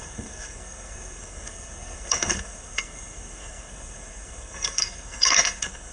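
Metallic clinks and knocks as a Honda NSR 125 R crankcase half is lifted off its gearbox shafts and gears: a few sharp clinks about two and a half seconds in, and a louder cluster about five and a half seconds in.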